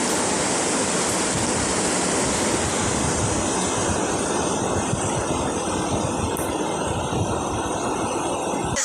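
Steady low background noise with a few faint knocks, then a woman starts talking loudly near the end.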